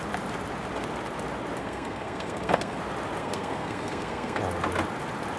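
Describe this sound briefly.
Steady rain falling: an even hiss with a few sharp ticks of single drops landing close by.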